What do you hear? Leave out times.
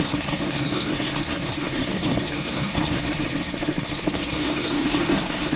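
Chinese mini lathe running with a steady motor whine while an end mill in the chuck cuts a slot in brass tube held in a toolpost vice.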